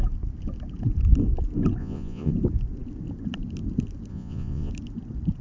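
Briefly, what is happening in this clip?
Underwater sound through the camera: a muffled, fluctuating low rumble of water moving around the diver.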